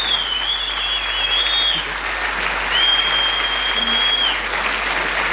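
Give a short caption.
A large theatre audience applauding steadily.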